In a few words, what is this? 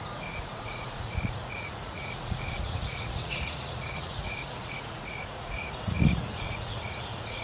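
cricket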